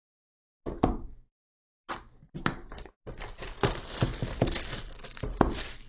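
Plastic shrink wrap on a sealed trading-card box crinkling and tearing as it is handled and pulled off: two short bursts of rustling with sharp crackles, then continuous crinkling from about two and a half seconds in.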